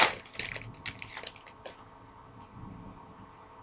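A baseball card pack wrapper crinkling and tearing as the pack is opened. It is loudest in one burst at the start, then a few sharp crackles follow over the next two seconds before it goes quiet.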